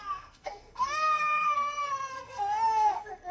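Infant crying in a series of pitched wails: a short cry, one long drawn-out wail of about a second and a half, then two shorter cries, breaking off suddenly near the end as the baby stops crying.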